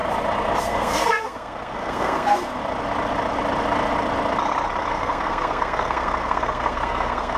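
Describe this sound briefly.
Big-rig truck's diesel engine running, heard close up from the front bumper.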